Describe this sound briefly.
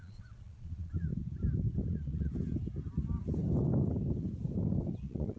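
Uneven low rumble of wind buffeting a phone microphone.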